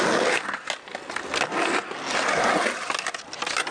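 Skateboard wheels rolling over rough concrete, with several sharp clacks of the board through the roll.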